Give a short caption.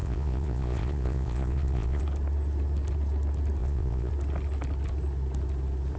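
Motorcycle engine running while riding, a steady low rumble whose pitch steps up or down a few times as the speed changes.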